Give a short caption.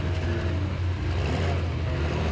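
A heavy engine running steadily, a deep, even sound without a clear rise or fall.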